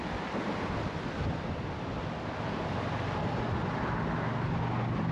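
Steady wind rushing on the microphone over choppy sea water. In the last couple of seconds the low hum of a passing car grows louder.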